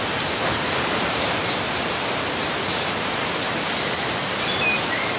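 Steady outdoor hiss from a trail camera's low-sensitivity microphone, its audio boosted, with a few faint, short bird chirps.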